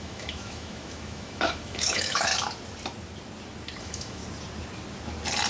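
Hot soup ladled through a plastic canning funnel into a glass quart jar: a clink of the ladle about one and a half seconds in, then a short splash of liquid pouring, and a second, longer pour near the end.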